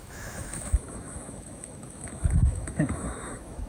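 A few footsteps on a leaf- and twig-strewn forest floor in a quiet wood: a light click about a second in, then a heavier low thud or two about halfway through.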